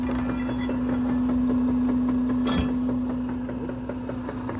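Logging truck's diesel engine idling with a steady hum, and one sharp click about three seconds in.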